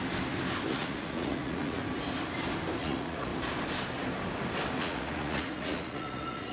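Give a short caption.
Freight train of flat wagons carrying armoured vehicles, hauled by a red ED76 electric locomotive, rolling past close by. Steel wheels squeal in high, wavering tones over a steady rumble, with clicks from the wheels crossing rail joints.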